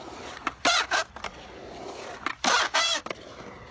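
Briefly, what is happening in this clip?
Skateboard wheels rolling over a concrete bowl.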